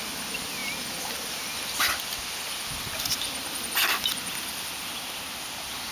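A dog swimming in a pond, with two short noisy bursts about two and four seconds in over a steady hiss, and a few faint high squeaks early on.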